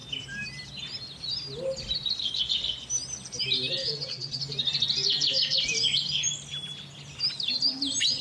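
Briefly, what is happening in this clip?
Farmyard ambience: many small birds chirping and twittering throughout.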